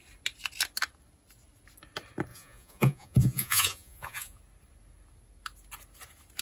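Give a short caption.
A small ink pad dabbed again and again onto a clear stamp mounted on an acrylic block.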